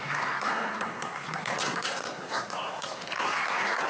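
Table tennis ball clicking sharply off bats and table in a rally, several irregular ticks a fraction of a second apart, over a low arena murmur. Applause starts up near the end as the point is won.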